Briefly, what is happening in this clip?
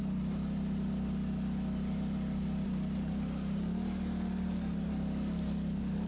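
Polaris Sportsman ATV's twin-cylinder engine running under way at a steady pace.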